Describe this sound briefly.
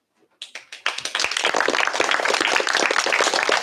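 Audience applauding.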